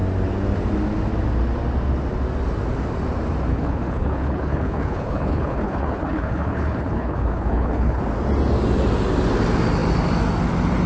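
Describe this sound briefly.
Diesel engine of a LiAZ-5292.21 city bus running as the bus pulls away from the stop and drives past, over general traffic noise.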